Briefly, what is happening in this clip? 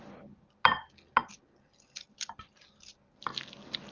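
Wet, squishy handling sounds with scattered sharp clicks: grated raw potato shreds dropped into beaten eggs in a ceramic bowl. Later a metal spoon scoops salt from a ceramic pot with a clink.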